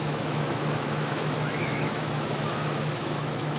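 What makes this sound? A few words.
noise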